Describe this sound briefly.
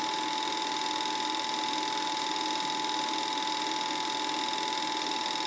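Home-movie film projector running: a steady mechanical whir with several constant tones.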